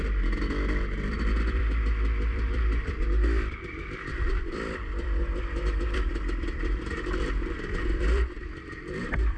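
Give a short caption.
Dirt bike engine running under changing throttle while riding a rough dirt trail, revving and easing off a few times, with a heavy low wind rumble on the microphone.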